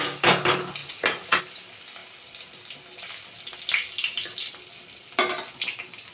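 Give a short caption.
Eggplant slices frying in hot oil in an iron kadai: a steady sizzling hiss with spitting crackles.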